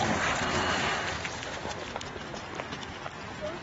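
Horse's hooves striking the sand of an arena at a trot, soft scattered hoofbeats that grow fainter as the horse moves away.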